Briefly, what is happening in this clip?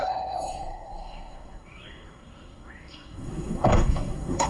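Two-tone doorbell chime.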